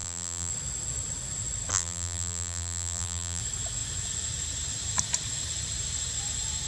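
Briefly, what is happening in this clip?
A steady high-pitched insect drone over a low rumble, with a few short sharp clicks.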